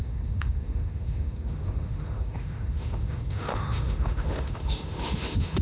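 Footsteps crunching through field stubble, coming closer, with scattered rustles that grow louder and nearer toward the end. Crickets trill steadily and faintly underneath.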